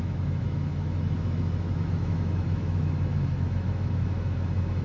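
Case tractor's diesel engine running at a steady, even low pitch.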